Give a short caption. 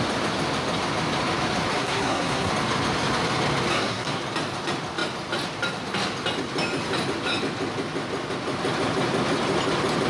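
Excavator-mounted hydraulic rock breaker hammering its chisel into stone: a rapid, continuous pounding.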